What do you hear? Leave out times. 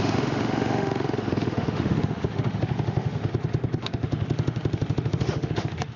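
Off-road buggy engine running as the buggy drives over rough ground.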